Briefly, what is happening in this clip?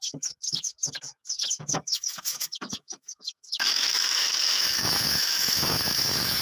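Angle grinder with a thin cut-off disc cutting into a steel pipe held in a vise.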